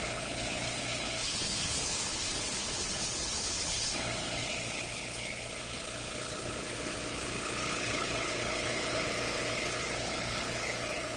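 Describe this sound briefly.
Homemade siphon-feed sandblaster (a bottle hopper on a compressed-air blow gun) blasting sand in a loud, steady hiss.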